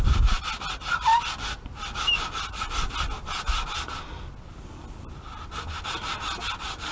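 Sandpaper rubbed back and forth by hand on a car exhaust pipe to clean it up: quick, rhythmic scraping strokes that stop for about a second and a half partway through, then resume. A dull low bump at the start.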